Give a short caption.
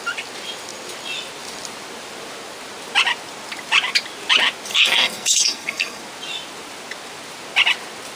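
Budgerigars chirping.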